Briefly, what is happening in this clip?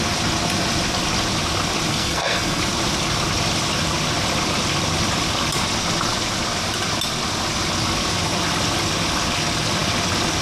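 Breaded fish sticks deep-frying in hot oil in a steel wok: a steady sizzle. It is broken by a few sharp clicks of metal utensils and dishes.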